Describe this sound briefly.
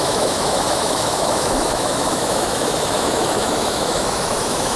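Rain-swollen mountain stream rushing and splashing down over rocks in a steady, even roar of water.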